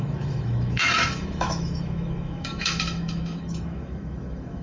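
Metal parts of a folding three-burner camping stove clanking and clinking as they are handled: one sharp, ringing clank about a second in, another shortly after, then a few lighter clinks, over a steady low hum.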